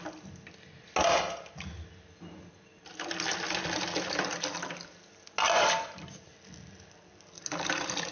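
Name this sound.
pouring liquid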